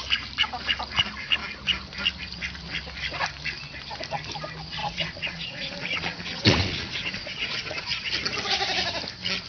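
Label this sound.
duckling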